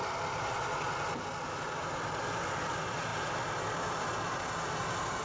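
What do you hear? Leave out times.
Jet engines of a Boeing 737 running steadily as the airliner rolls along the runway, a constant loud whine and rush.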